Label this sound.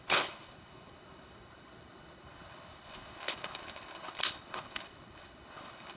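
filler injector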